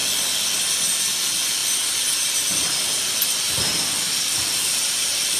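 Steady rushing noise of factory machinery running, with a few dull knocks from hand work on the machine's cutting die, the loudest about three and a half seconds in.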